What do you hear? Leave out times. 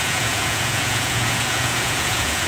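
Steady heavy rain falling on banana plants, an even hiss without a break.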